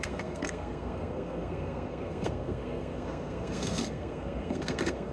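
Steady background hum of a busy exhibition hall, with a few light clicks and knocks from a sample board being handled. The loudest knocks come about four and a half seconds in, as the board is set down on a wooden tabletop.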